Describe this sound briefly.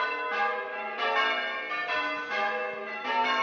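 Six church bells, the tenor about 8¾ cwt and tuned to G, being rung in changes, heard from outside the tower: a steady, unbroken stream of struck bell notes in even rhythm.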